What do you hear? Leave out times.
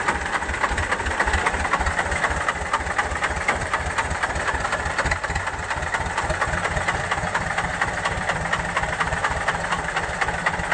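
Vladimirets T-25 tractor's two-cylinder air-cooled diesel engine running steadily, with an even, regular beat.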